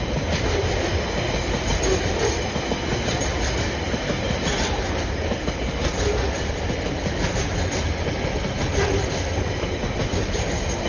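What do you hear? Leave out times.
Container freight train passing at a level crossing.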